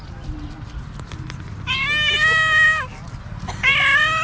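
Ginger stray cat meowing three times, each meow about a second long, the middle one the longest.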